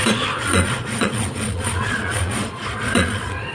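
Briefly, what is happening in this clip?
Dough being rolled out with a wooden rolling pin on a floured stone counter: a low rubbing rumble that swells with each stroke, broken by a few light knocks.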